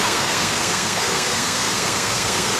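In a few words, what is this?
waterfall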